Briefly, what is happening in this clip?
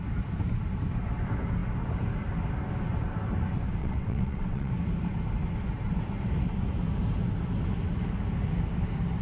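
Steady rumble of a moving car heard from inside its cabin.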